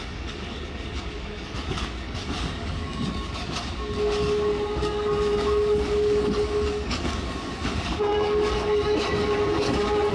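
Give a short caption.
Taipei Metro electric train rolling along curved depot tracks toward the listener.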